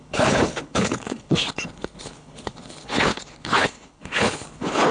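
Chainmail shirt rustling and jingling as it is handled and put on, in a string of short shakes with a brief metallic clink near the start.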